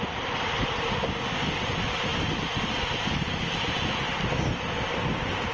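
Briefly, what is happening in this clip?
Wind rushing and buffeting over the microphone of a bicycle-mounted camera riding at race speed in a pack of road cyclists.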